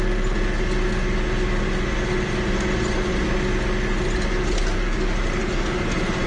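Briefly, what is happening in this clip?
Fiat 80-90 DT tractor's diesel engine running steadily while the tractor drives along the road, heard from inside the cab, with the cab rattling along.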